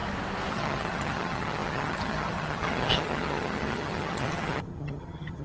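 Steady road-traffic noise with a low hum, and a single loud thump about three seconds in. Near the end it switches abruptly to a duller, steadier vehicle drone with faint regular ticks.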